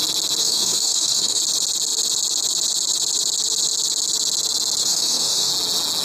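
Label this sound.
cicada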